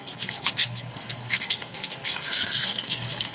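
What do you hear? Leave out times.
A printed paper sheet being handled and folded by hand.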